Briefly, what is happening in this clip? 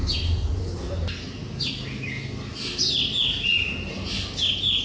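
Birds chirping.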